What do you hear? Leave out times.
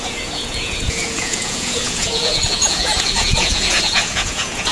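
Border Collie puppies panting and giving small whimpers, with scattered sharp clicks and knocks.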